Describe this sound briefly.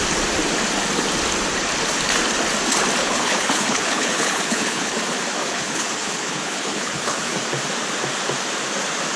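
The Bigar stream running over rocks in a steady rush.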